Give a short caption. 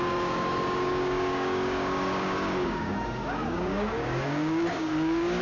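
Dodge Challenger's V8 engine doing a burnout, tyres spinning in heavy smoke.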